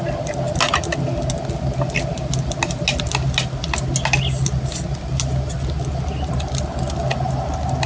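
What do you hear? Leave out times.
Scattered small clicks and taps of hand food preparation: a small knife working shallots and raw fish pieces being handled into a plastic bowl, over a steady faint hum.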